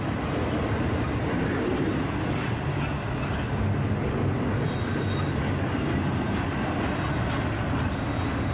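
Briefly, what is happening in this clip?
Double-stack intermodal freight train's container well cars rolling past: a steady rumble and rattle of wheels on the rails.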